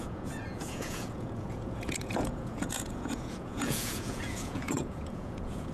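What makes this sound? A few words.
metal clicks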